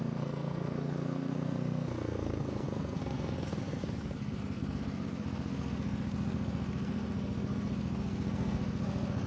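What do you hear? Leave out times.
Cast-iron Briggs & Stratton single-cylinder flathead engine running, its speed climbing slowly as the throttle linkage at the carburetor is worked by hand.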